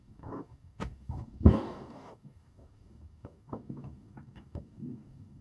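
Handling noise from hands on the embroidery hoop and fabric: scattered light clicks, taps and rustles, with one louder knock and a short rustle about one and a half seconds in.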